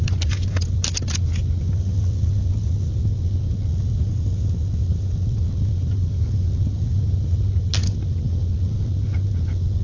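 A steady low hum, with a quick cluster of light clicks about half a second in and one more click about seven and a half seconds in.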